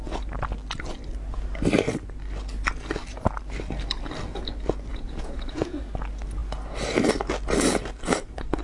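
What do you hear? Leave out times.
Close-miked eating: chewing and mouth clicks on spoonfuls of yogurt with fruit and crunchy oats.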